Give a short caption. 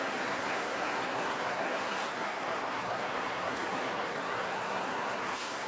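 Dense city road traffic: a steady wash of engine and tyre noise from double-decker buses, taxis and cars.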